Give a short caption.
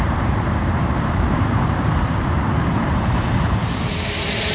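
Steady roar of volcanic steam venting from Bromo's crater fumaroles.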